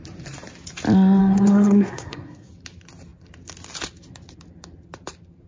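Small plastic bags of diamond-painting drills crinkling and crackling as they are handled. About a second in, a woman's voice holds one steady hummed note for about a second.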